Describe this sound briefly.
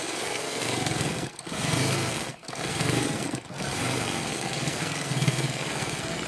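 Longarm quilting machine stitching: the needle's rapid, steady mechanical chatter, breaking off briefly many times as the stitching stops and starts.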